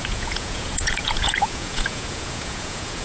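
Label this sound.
underwater camera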